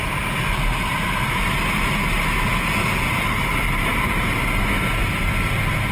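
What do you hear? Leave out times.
Steady engine and rushing-wind noise inside a small skydiving plane's cabin in flight, with the jump door open.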